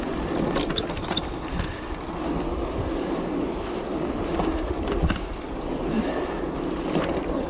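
Wind rushing over the microphone and knobby tyres rolling on asphalt as a Gios FRX downhill bike coasts down a street, with a few sharp clicks and rattles from the bike.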